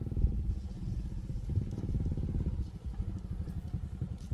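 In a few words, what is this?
motorbike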